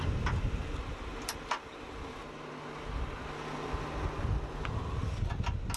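A vehicle engine idling with a steady low rumble, over which metal tow-bar hardware clinks sharply a few times. The last clink comes as a hitch pin is slid into the receiver near the end.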